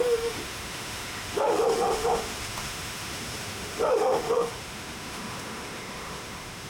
Soundscapes > Nature
Gyodong Island Afternoon – Rural Village Soundscape, Korea
UID: KR-GYODONG-20251122-1640-001 Recorded near Gyodong-eupseong on Gyodong Island, Korea. Rural village soundscape with chickens crowing, dogs barking, occasional car horns, tree leaves moving in the island wind, and small metallic sounds from flag lines swaying.
korea, village, gyodong, wind, chickens, metal, rural, island, dogs, field-recording